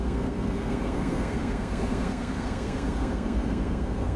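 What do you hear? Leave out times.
Opel Blazer cruising at highway speed, about 100 km/h, heard from inside the cabin: a steady drone of engine, tyre and wind noise with a constant hum.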